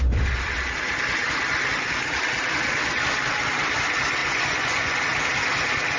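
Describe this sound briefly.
Soviet V-55 38.9-litre V12 tank diesel running steadily on an engine stand through open exhaust stacks.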